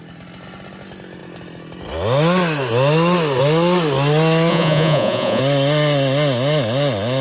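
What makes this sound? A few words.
chainsaw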